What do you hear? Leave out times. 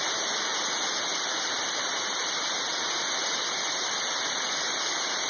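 A loud, steady hiss with no pitch or rhythm to it, starting a moment in and staying even throughout.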